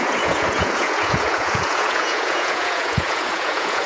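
Steady rush of water pouring from a running tube-well outlet into an irrigation channel, with a few soft low thumps, the clearest about three seconds in.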